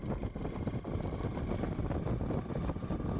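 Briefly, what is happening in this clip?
Riding noise from a motorcycle on the move: the engine running steadily under a dense rumble of wind over the microphone.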